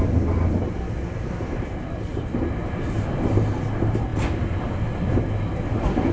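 Cabin noise inside a Taiwan Railway TEMU1000 Taroko Express tilting electric train at speed: a steady low rumble of the wheels on the rails. A brief hiss comes about four seconds in.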